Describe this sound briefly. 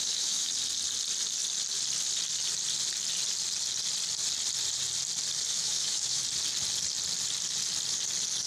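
Beef-mince chapli kababs shallow-frying in hot oil in a frying pan: a steady sizzle.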